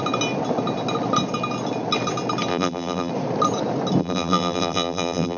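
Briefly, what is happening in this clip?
Steady rumble of an ATV's tyres rolling along a dirt forest track as a team of huskies pulls it.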